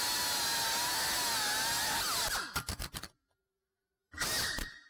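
Cinewhoop drone's small brushless motors and propellers running at a steady high whine. About two and a half seconds in the pitch drops and a quick clatter of hits follows as the drone strikes something, and the motors cut out. Near the end the motors spin up again in one short burst.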